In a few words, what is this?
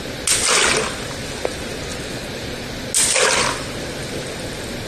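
water balloon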